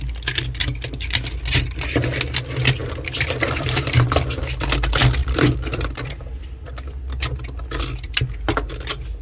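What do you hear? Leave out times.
Plastic parts of a Tobot transforming robot toy being handled: irregular clicks, taps and clatter as panels and joints are rotated, folded and snapped into place.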